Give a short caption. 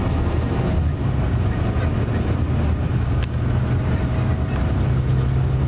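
Cummins ISM diesel engine of an MCI D4500CT coach running steadily at highway cruising speed, heard from inside the passenger cabin as a constant low drone mixed with road noise.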